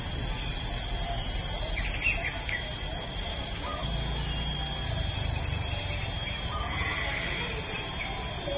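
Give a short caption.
Insects trilling.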